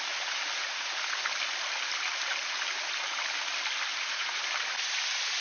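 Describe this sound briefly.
Stream water flowing, a steady, even rush.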